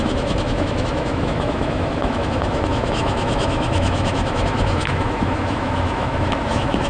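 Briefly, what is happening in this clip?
Pencil scratching on paper as a drawing is outlined, over a steady background hiss.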